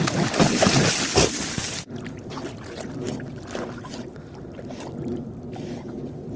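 Dogs splashing and wading in shallow water at the shoreline, loud for about two seconds, then cut off abruptly. Faint water lapping follows.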